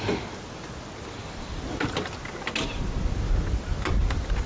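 Clicks and knocks from a tractor's cab door and fittings as someone climbs into the cab of a Massey Ferguson 6S.165; the sharpest click comes a little before halfway. A low rumble builds over the last couple of seconds.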